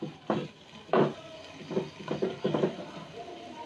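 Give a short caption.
Wooden spatula stirring and scraping a thick onion-tomato masala with chopped liver around a nonstick frying pan, over a faint sizzle.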